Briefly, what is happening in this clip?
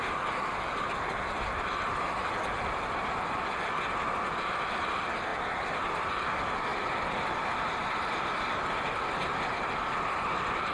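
Oxy-acetylene heating torch burning with a steady, even hiss as it preheats a cast-iron die plate for bronze brazing.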